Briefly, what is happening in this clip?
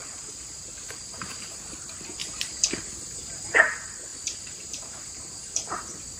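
Crickets chirring, a faint steady high drone.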